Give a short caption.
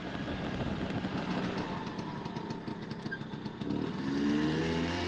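Vespa scooter engine running while riding, its pitch rising and falling with the throttle.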